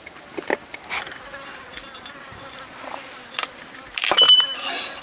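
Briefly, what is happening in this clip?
Heavy steel cleaver striking a thick wooden chopping block a few times with sharp knocks.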